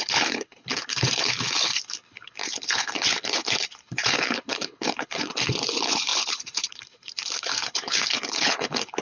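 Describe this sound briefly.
Foil wrappers of Panini Euro 2016 Prizm soccer card packs being torn open and crumpled by hand, crinkling in bursts with short pauses between.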